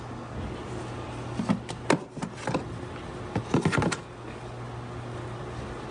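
Toco toucan making a few short clacking, rattling sounds with its bill, in two clusters about one and a half and three and a half seconds in, over a steady low hum.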